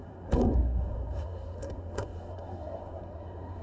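An RV's exterior storage compartment door swung shut with one sharp slam about half a second in, its low boom dying away over the next second or two. A smaller click follows a little after two seconds in.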